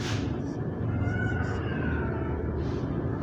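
A marker squeaking on a whiteboard as two digits are written. There is a short sharp tick early on, then thin squeaky tones that rise and fall for about a second near the middle, over a steady low hum.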